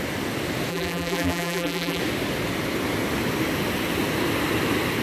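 Sea surf breaking and washing up onto a sandy beach among rocks: a steady rushing noise.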